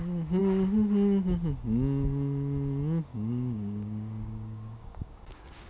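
A man humming a slow tune in long held notes, the phrase stepping down in pitch, stopping about five seconds in. A brief rustle follows near the end.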